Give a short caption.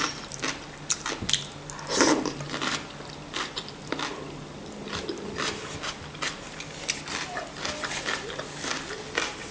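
A person eating: close chewing and mouth sounds from seaweed salad and scrambled zucchini with egg, with a metal fork clicking and scraping against a ceramic plate at irregular moments.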